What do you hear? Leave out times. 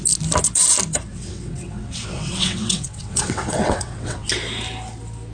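Hands handling small objects right at the phone's microphone: a run of clicks, scrapes and rustles.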